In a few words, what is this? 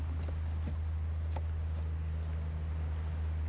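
tyre blowout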